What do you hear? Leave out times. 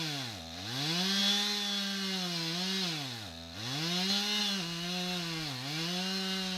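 Two-stroke chainsaw.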